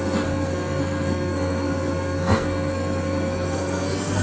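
Steady low electrical hum with a steady tone above it, two faint clicks, and a faint high sweep that rises near the end.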